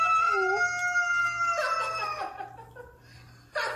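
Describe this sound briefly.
A cat yelling in long, drawn-out yowls.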